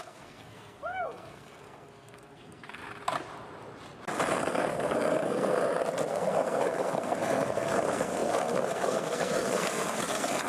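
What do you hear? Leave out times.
Skateboard on asphalt: a few sharp clacks of board and wheels hitting the ground in a quieter first stretch.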